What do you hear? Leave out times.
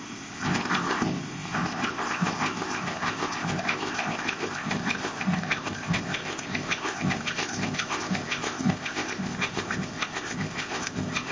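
SP998 industrial sole lockstitch machine sewing through a leather shoe sole, its needle mechanism running with a fast, steady clatter.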